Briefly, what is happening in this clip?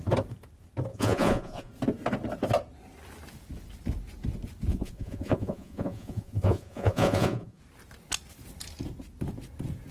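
A hand-held Phillips screwdriver backs screws out of plastic shelf rails inside a refrigerator's freezer liner, with small clicks and scraping as the screws turn. A few louder plastic knocks come as the rails are pulled free.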